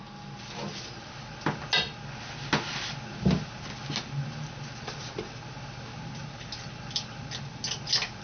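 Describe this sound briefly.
Metal spiral potato masher knocking and scraping against a steel pan while mashing boiled kale and potatoes, in quick irregular clanks.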